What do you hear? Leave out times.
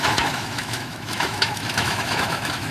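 Tractor engine driving an INO Elite flail mulcher, its rotor shredding vine prunings with a dense crackle of chopped wood.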